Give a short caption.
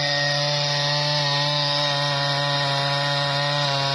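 Jonsered two-stroke chainsaw running at high revs as its chain saws into a standing tree trunk.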